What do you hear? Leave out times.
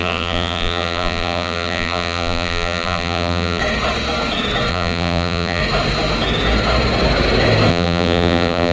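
Engine and road noise inside a moving car's cabin, growing louder as the car picks up speed.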